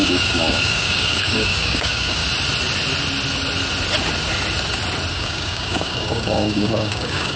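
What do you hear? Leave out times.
A few short, wavering vocal calls.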